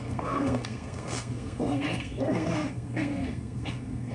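Pets play-growling as they wrestle: several short growls, one sliding down in pitch about two and a half seconds in.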